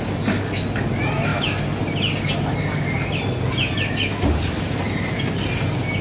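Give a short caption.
Caged songbirds chirping: short, quick chirps scattered throughout, over a steady low hum.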